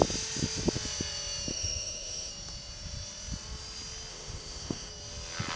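Esky Belt CP V2 electric RC helicopter flying at a distance: a faint steady whine from its motor and rotor blades that shifts a little in pitch as it manoeuvres, with a few faint clicks.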